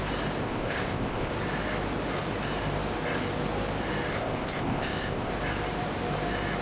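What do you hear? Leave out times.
Brass model V-twin steam engine running slowly.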